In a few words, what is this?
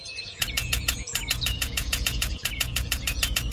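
small motor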